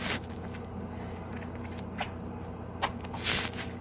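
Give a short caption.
A cat pawing and pouncing at a toy on a rug.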